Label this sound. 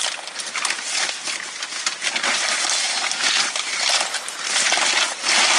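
rustling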